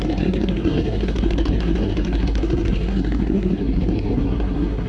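Big motorcycle engine running steadily, a loud, even rumble without revving.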